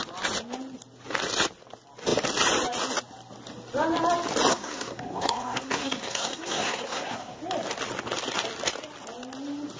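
Paper gift bag and tissue paper rustling and crinkling in bursts as a present is pulled out, with voices talking indistinctly in the room.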